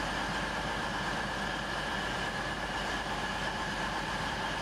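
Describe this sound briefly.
East Midlands Trains Class 222 Meridian diesel multiple unit standing at the platform with its engines idling: a steady drone with a constant high whine.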